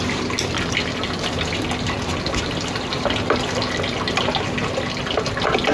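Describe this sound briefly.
Scattered light metal clicks and taps from a rear brake caliper being unbolted with a hex key and worked off its brake disc.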